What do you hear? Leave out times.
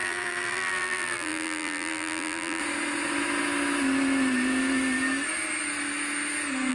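FPV quadcopter's electric motors and propellers whining steadily, the pitch stepping up and down several times as the throttle changes.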